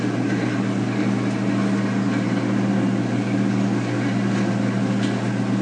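Steady machine hum with an even hiss underneath.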